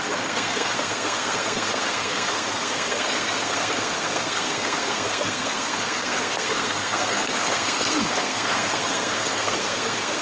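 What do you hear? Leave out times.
Shallow rocky creek flowing steadily, with a few brief splashes or knocks as hands grope among the stones in the water.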